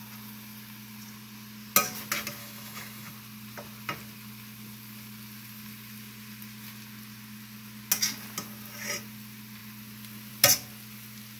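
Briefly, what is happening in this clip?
Metal spatula stirring quinoa and shrimp in a stainless steel pan, making irregular scrapes and clinks against the metal. Under it are a faint sizzle and a steady low hum.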